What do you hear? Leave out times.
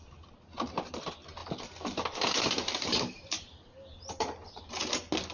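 Clear plastic blister tray of an action-figure package crackling and clicking as it is handled and the figure pulled free.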